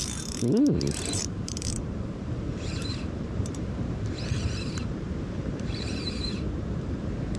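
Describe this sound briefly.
Spinning reel at work during a fish fight.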